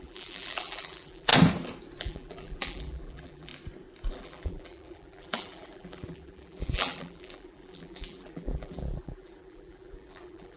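A small cardboard box of green bean cakes being handled and picked at by small hands: scattered taps, knocks and light rustles, the loudest knock about one and a half seconds in, over a faint steady hum.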